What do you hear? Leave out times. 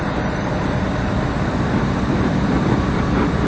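Space shuttle orbiter rolling out on the runway after touchdown.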